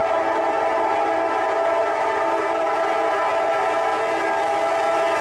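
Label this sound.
train horn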